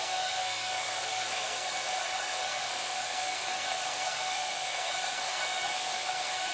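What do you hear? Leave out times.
Cooling fans of an HPE ProLiant DL380p Gen8 rack server running fast during its power-on self-test: a steady rushing of air with a constant whine. This is the slow boot-up after a RAM change, which the owner puts down to the memory being repopulated.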